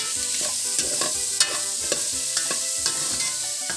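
Chopped goat offal frying in oil in a metal pot, sizzling steadily, while a metal spatula stirs it with repeated scrapes and clinks against the pot. These are the fattier pieces, being fried to render out their fat.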